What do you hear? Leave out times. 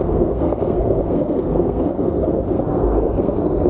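HST (InterCity 125) passing close at speed.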